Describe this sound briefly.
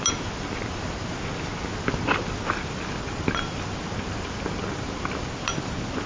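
A person eating pork ginger stir-fry and rice: chewing, with scattered light clicks of wooden chopsticks against a ceramic bowl, some ringing briefly.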